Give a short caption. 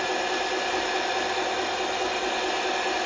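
A machine running steadily: a constant hum with several steady tones over a faint hiss, little changing throughout.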